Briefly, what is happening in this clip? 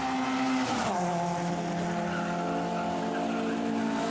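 Citroën hatchback hillclimb car's engine running hard at high revs as it approaches and passes close by.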